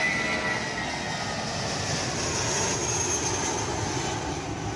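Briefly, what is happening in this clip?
Airbus A320 jet engines at take-off thrust as the airliner lifts off and climbs away.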